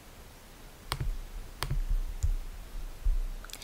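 Computer mouse clicking: two sharp clicks about a second apart, a little over a second in, then a fainter third click.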